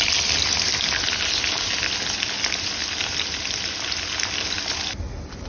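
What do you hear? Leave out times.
Pork and oil sizzling and bubbling in a frying pan over a portable gas camping stove.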